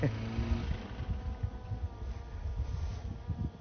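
Ford Focus engine running steadily at wide-open throttle at a distance, the car stuck in mud, with wind rumbling on the microphone.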